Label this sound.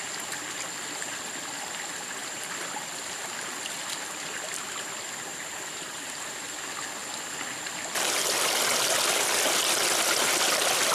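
stream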